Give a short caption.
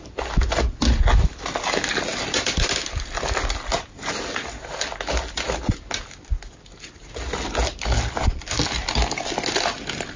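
Crunchy foam-bead slime squeezed, kneaded and stretched by hand: dense, irregular crackling and popping as the beads are pressed, in uneven bursts with brief lulls.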